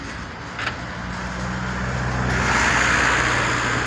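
A car driving close past: a steady engine hum from about a second in, with tyre noise that swells from about halfway through and then fades.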